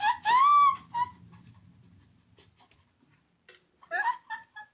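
Two women laughing hard: a high squealing laugh about half a second in, tailing off to a lull, then a few short bursts of giggling near the end.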